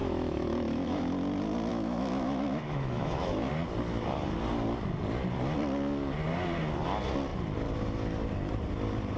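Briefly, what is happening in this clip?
Motocross bike engine revving up and falling off again and again as the rider accelerates, shifts and slows through the track's turns and straights, with wind noise over it.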